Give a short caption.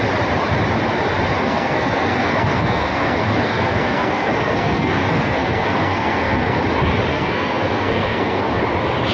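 Water pouring out through open dam gates and churning white in the basin below, a steady loud rushing roar with no change in level.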